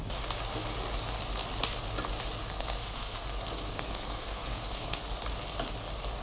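Sliced onions sizzling in hot oil in a kadai as they are stirred with a spatula: a dense hiss with scattered pops and crackles. The sizzle starts suddenly about half a second in.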